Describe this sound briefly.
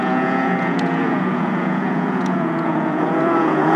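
Engines of a pack of small Fiat race cars running hard.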